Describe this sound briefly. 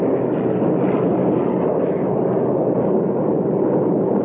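Combat soundtrack of a steady aircraft engine drone mixed with continuous machine-gun and cannon fire during a low-level strafing attack on ships.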